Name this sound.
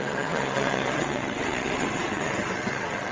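motor trolley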